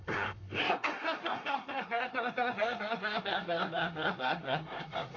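A man laughing hard and loudly, with two sharp gasping bursts and then a long run of rapid pulsed laughs, about five a second.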